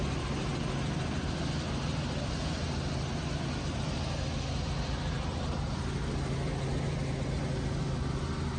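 Helicopter in flight, heard from inside the cabin: a steady drone of engine and rotor, a low hum under a wide rushing noise.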